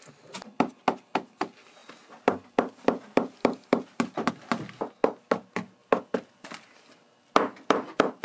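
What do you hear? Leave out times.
Small shoemaker's hammer tapping on a leather boot on its last, driving in the lasting tacks.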